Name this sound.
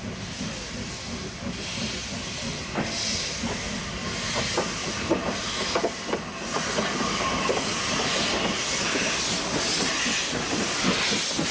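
steam train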